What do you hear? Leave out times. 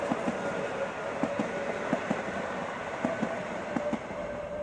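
Steam locomotive working hard as it pulls a passenger train away, its exhaust beating rapidly over the rumble of the coaches on the rails.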